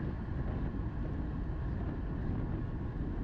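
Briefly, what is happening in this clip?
Steady rush of wind buffeting the microphone and road rumble from a camera riding on a racing bicycle at speed, unbroken throughout.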